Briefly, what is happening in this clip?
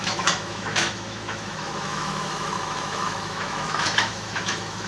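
JCB 3DX backhoe loader's diesel engine running steadily while the backhoe arm swings and digs, with a few sharp knocks scattered through.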